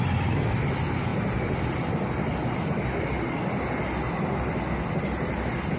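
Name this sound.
train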